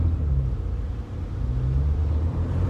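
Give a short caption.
Car cabin noise while driving: a heavy low rumble of engine and road, with the engine note rising and falling a few times.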